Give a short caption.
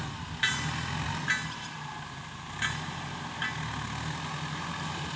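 Ford 7740 tractor's diesel engine running steadily under load while pulling a three-disc plough through hard, dry soil.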